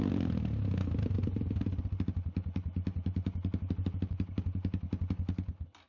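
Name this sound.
dirt bike exhaust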